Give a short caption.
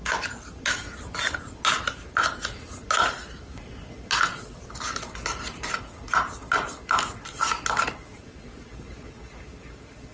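A wooden spoon knocking and scraping plain yogurt out of a small plastic cup into a wooden bowl, in a string of short knocks and scrapes.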